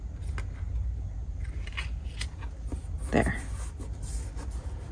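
Soft handling of cardstock on a cutting mat: a few faint taps and rustles as a glued photo panel is positioned and pressed down by fingertips, over a low steady hum.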